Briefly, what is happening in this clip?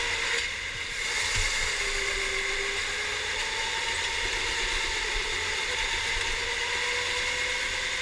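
Electric go-kart's motor whining as it laps.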